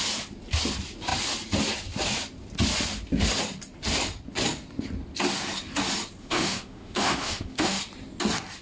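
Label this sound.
brush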